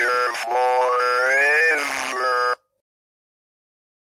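A loud, buzzy, distorted wail whose pitch sweeps up and falls back, cut off abruptly a little under three seconds in, leaving dead silence.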